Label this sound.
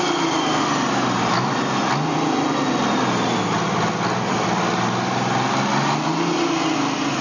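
diesel engine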